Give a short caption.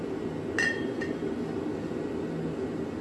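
A hammer striking a steel exhaust pipe.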